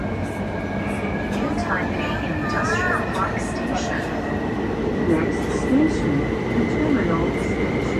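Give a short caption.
Interior sound of a New Taipei Metro Circular Line train running.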